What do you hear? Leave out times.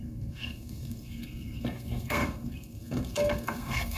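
Silicone spatula scraping and tapping in a non-stick frying pan as a grilled cheese sandwich is pushed about and turned, over a faint sizzle.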